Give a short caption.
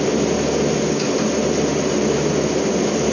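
A forklift's engine running steadily: an unbroken mechanical drone with a faint high whine over it.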